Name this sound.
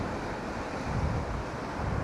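sea waves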